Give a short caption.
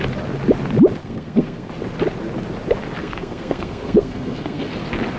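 Wooden paddle stirring tallow grease in a metal pot: a few soft scrapes and short rising squeaks over a faint hiss.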